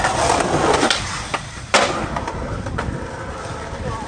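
Skateboard wheels rolling on concrete, a sharp pop about a second in, a quieter moment, then a loud crack of the board landing about two seconds in, and quieter rolling after it. This is an ollie or trick popped off the top of a stair set and landed at the bottom.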